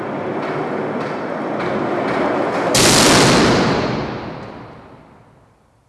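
A deep rumble that grows louder, then a sudden very loud boom about three seconds in that dies away over the next three seconds.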